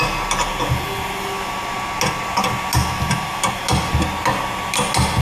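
Light, sharp metallic clicks at irregular spacing, a few each second, from a wrench working the bolts of a bearing separator clamped around a crankshaft bearing, tightening the jaws under the bearing.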